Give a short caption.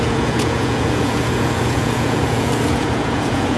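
An engine running steadily nearby, a low, even hum that holds one pitch throughout.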